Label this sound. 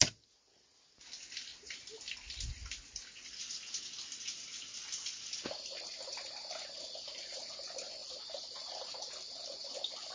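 tool knocks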